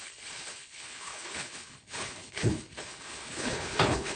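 Bubble wrap and plastic packaging rustling and crinkling as it is handled, with two short thumps, about two and a half and four seconds in.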